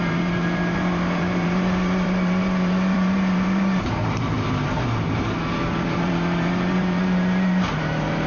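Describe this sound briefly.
Rally car engine heard from inside the cockpit, run hard at high revs through the gears. Its pitch holds high.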